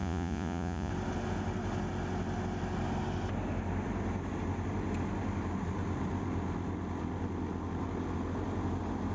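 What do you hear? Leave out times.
Tractor-driven wheat thresher running steadily while threshing: the New Holland Fiat 640's diesel engine under load powering the thresher drum through belts, a constant mechanical drone.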